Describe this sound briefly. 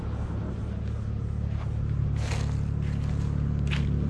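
Motorcycle engine idling steadily, a low hum that grows slightly louder.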